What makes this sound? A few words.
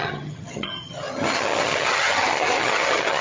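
hammer and chisel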